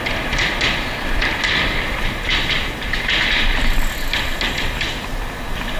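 Steady rumble of wind and motion noise from a camera travelling along a steel-bridge walkway, with frequent short sharp rattles throughout.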